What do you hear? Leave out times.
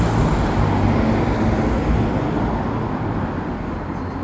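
City street traffic.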